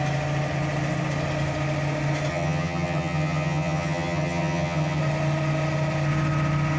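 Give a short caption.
Tractor's diesel engine running steadily as it drives through floodwater, heard from inside the cab.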